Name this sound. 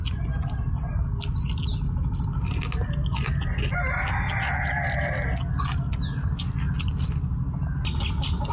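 rooster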